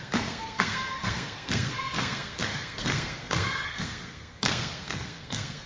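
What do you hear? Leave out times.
A school flag escort marching in step on a wooden gym floor.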